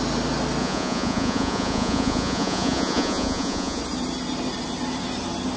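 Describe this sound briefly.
Wood-Mizer LT35 portable bandsaw mill running.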